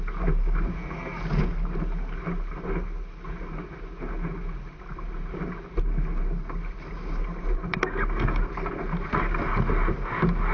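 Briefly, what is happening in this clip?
Water rushing and splashing along the hull of a 12-foot Cherub skiff sailing fast downwind, surging and easing as the boat moves through the chop.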